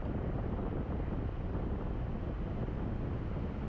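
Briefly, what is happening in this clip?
Steady rush of wind over the microphone of a camera on a hang glider in flight, a loud, even roar heaviest in the low end.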